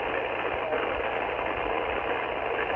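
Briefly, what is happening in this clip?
Icom IC-R30 receiver tuned to an HF aeronautical channel in upper sideband (8918 kHz): steady static hiss with weak, broken radio voice traffic.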